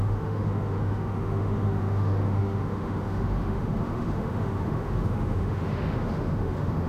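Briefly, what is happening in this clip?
A car's engine and tyre noise heard from inside the moving cabin: a steady low drone under a road rumble.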